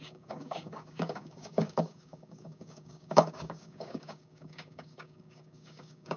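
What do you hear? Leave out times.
Footwear being put on over a tiled floor: fabric rustling, and boots and laces handled with scattered knocks and clicks, over a faint steady hum.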